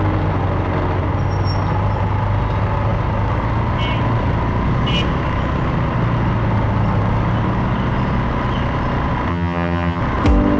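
Motor scooter traffic heard from among the riders: a steady engine drone with road and wind noise. Two short high beeps about a second apart come near the middle.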